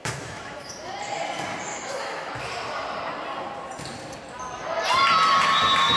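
A volleyball served with a sharp smack about a quarter second in, followed by spectators and players calling out in a large gym. About five seconds in, the voices grow louder into shouting and cheering as the rally ends.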